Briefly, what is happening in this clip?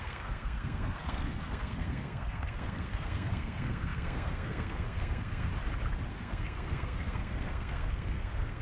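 Wind buffeting a camera microphone mounted on the foredeck of a Streaker sailing dinghy, with water rushing and splashing along the hull as the boat sails fast in gusty wind.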